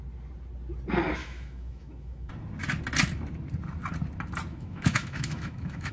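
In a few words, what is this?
game pieces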